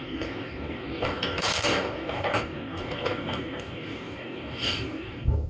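Prismacolor wooden colored pencils clattering as they are set down on a table, a quick cluster of clicks about one and a half seconds in, then a few lighter taps and a soft thump near the end.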